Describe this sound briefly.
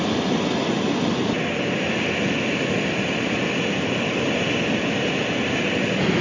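Military aircraft engines running steadily: the turbofan whine of A-10 Thunderbolt II jets and the turbines and turning rotor of an HH-60G Pave Hawk helicopter. The mix of the noise changes abruptly several times.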